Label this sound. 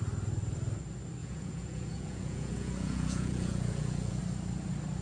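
vehicle engine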